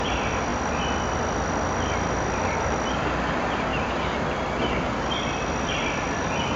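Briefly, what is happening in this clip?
Outdoor ambience.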